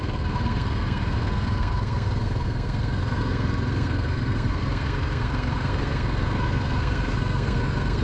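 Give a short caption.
Royal Enfield Classic 350's single-cylinder engine running steadily at a low cruising speed, mixed with a steady rush of wind and road noise.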